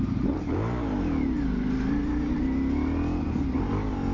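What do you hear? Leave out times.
Ducati Multistrada V4 Pikes Peak's V4 engine running at low speed as the bike pulls away from a stop in traffic.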